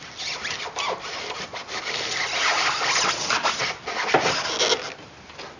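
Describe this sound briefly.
A metal blade scraping and sawing through the expanded polystyrene foam of an insulated concrete form to cut slots for an anchor hanger, as a series of scratchy rubbing strokes.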